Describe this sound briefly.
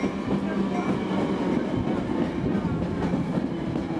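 Metra commuter train of stainless-steel bilevel cars rolling in close past the platform: a dense rumble with wheels clicking over the rail joints.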